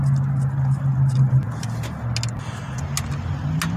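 Hand ratchet and socket working a 10 mm bolt on the engine's valve cover: light metallic ticks, then two sharp clicks a little over half a second apart near the end, over a steady low hum.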